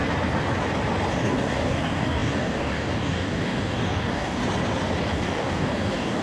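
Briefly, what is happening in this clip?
Freight cars of a long mixed freight train rolling past at track speed: a steady, loud noise of steel wheels running over the rails.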